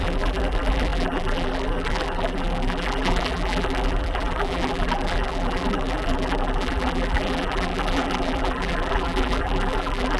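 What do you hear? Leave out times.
Steady rain pattering on a window pane, with many small drop ticks over a constant low rumble.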